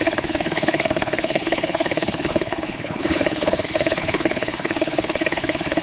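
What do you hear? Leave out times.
Homemade circular saw bench running steadily and ripping coconut wood lengthwise: a constant machine drone with the hiss of the blade cutting.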